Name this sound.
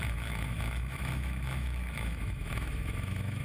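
race car engine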